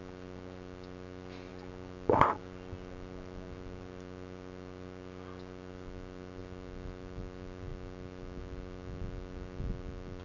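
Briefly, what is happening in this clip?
Steady electrical hum, a stack of even tones.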